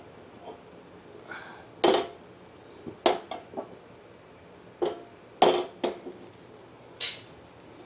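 Several sharp metallic clanks and clinks, about eight spread out with the loudest about two seconds and five and a half seconds in, as a cast iron pan is handled on a gas burner.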